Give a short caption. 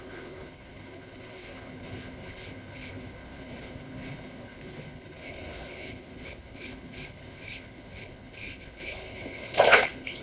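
Muhle R41 double-edge safety razor with an Astra SP blade scraping through beard stubble under shaving lather, a first pass with the grain: runs of short, quick strokes.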